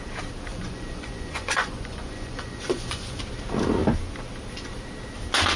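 Plastic TV remote being handled as its AA batteries are taken out: a few light plastic clicks and a soft rustle. Near the end come two sharp clacks about half a second apart as the remote is set down on the table.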